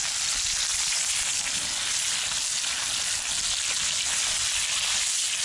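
Raw meat frying in hot fat in a sadzh pan over a campfire, a loud and even sizzle just after the meat has gone in.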